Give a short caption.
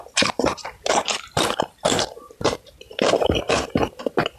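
A person chewing a mouthful of food up close, with many small, irregular crunches in quick succession.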